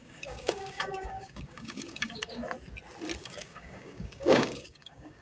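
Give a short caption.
Hands crushing and crumbling dry, gritty red sand-cement inside a terracotta clay pot.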